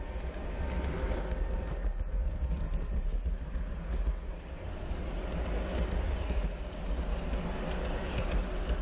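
G-scale model passenger train rolling along its outdoor track, heard up close from a car of the train: a steady rumble of wheels on the rails with many small clicks.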